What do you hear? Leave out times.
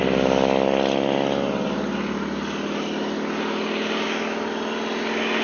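Radial-engine biplane crop duster flying low passes, its engine and propeller droning steadily.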